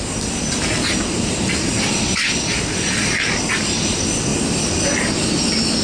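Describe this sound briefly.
Insects, crickets, chirping as a faint steady high tone, with scattered clicks and knocks.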